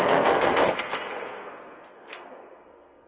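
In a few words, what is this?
machine gun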